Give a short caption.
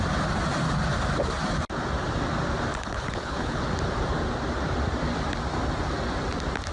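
Storm-force wind and driving rain, a steady loud rush with heavy low rumble from the wind hitting the microphone.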